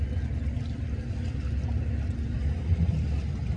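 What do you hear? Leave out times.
Hot rod speedboat's engine running at speed out on the lake, heard as a steady low rumble.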